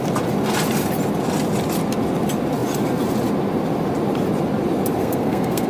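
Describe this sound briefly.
Steady in-flight cabin noise inside a Boeing 787 Dreamliner, the engines and airflow as an even rush at a constant level. Faint short clicks and rustles of a meal tray and its wrappings being handled sit on top of it.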